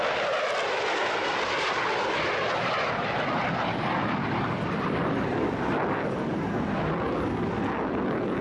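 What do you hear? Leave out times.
F-15E Strike Eagle's twin turbofan jet engines, loud and continuous as the jet makes a low pass and pulls up steeply.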